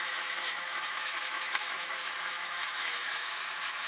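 Butter frying in a pan, a steady sizzling hiss, with a few faint ticks.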